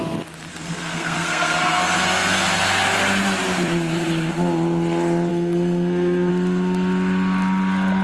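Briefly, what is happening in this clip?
Opel Adam rally car's engine revving hard, its pitch climbing through the gears and dropping on lift-off and downshifts again and again.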